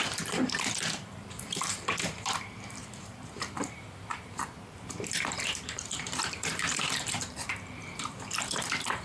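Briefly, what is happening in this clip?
A ferret splashing in a shallow plastic tray of water, pawing and dunking its head, in irregular bouts of splashes and drips with short quiet gaps between.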